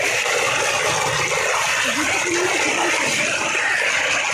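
Floodwater rushing steadily along a flooded lane in a strong current, splashing where it spills past the roadside edge.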